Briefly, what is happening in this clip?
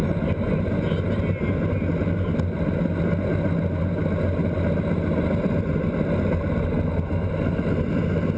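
Motorcycle engine running steadily at cruising speed, mixed with wind noise on the microphone.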